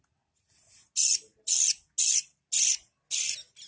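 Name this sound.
budgerigar chick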